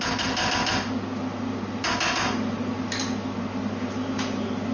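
Plastic spatula knocked against a frying pan: a quick run of about five knocks, three more about two seconds in, then a couple of single knocks, over a steady low hum.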